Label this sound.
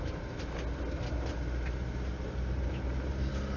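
motorhome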